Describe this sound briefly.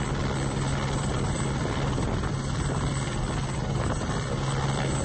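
Eurocopter AS350B2 helicopter's turboshaft engine and rotor running on the ground, with a steady low hum and a high turbine whine.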